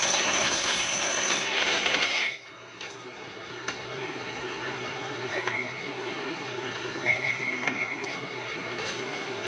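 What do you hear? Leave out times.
Milwaukee rotary hammer with a core bit boring into cinder block.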